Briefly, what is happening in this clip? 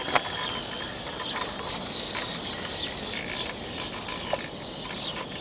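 Small electric motor and gearbox of a Mini-Z Overland RC truck whining as it crawls over dirt, the pitch wavering up and down with the throttle, with a few sharp clicks.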